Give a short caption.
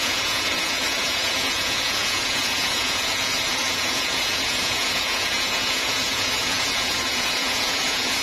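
Homemade band sawmill running steadily, its blade sawing through a hard teak log.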